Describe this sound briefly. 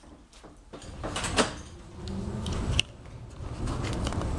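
Inside a KTM-19 tram.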